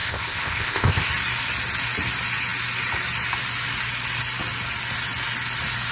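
Saltfish, onions, tomatoes and bacon sizzling steadily in hot oil in a non-stick pan while being stirred with a spatula, with a few knocks of the spatula about half a second in.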